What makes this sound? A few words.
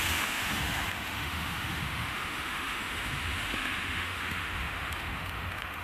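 rain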